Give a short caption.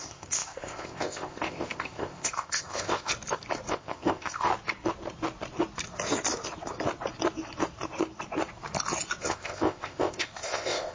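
Close-miked eating of braised big-plate chicken and noodles: wet chewing and biting in a dense stream of quick, crackly mouth clicks, with a few louder, longer bites and mouthfuls.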